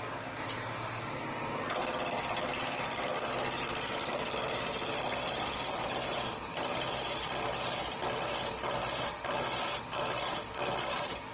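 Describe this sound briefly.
Electric wood lathe spinning a long wooden spindle blank with its motor humming.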